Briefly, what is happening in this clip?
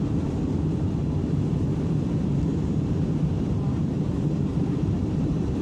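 Jet airliner cabin noise from a window seat: the steady, unbroken drone of the engines and the air rushing past the fuselage, heaviest in the low rumble.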